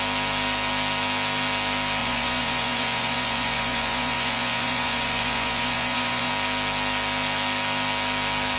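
Steady electrical mains hum with a faint hiss and no speech, as on a live sound feed whose microphone has cut out.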